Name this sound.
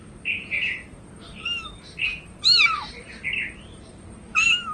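kitten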